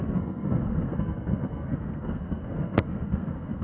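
Steady low rumble of wind noise, with two brief sharp clicks, one at the very start and one about three seconds in.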